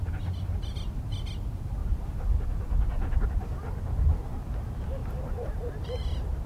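Rough collie giving short high-pitched whines, a quick pair about half a second in and another near the end, over a steady low rumble of wind and handling on the microphone.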